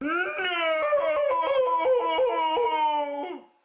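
A loud, drawn-out howling wail from a person's voice, lasting about three and a half seconds. Its pitch wavers up and down in quick steps, and it tails off near the end, like an anguished cry of protest.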